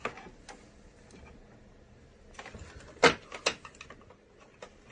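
Small plastic clicks and knocks as a part is worked back into place on the print head carriage of an Epson EcoTank printer, with two sharper clicks a little past three seconds in.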